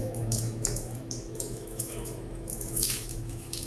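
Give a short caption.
Scratchy crackling and scraping as yellow insulating tape is picked and peeled off a lithium-polymer battery cell's tab with metal tweezers, in short, irregular scrapes.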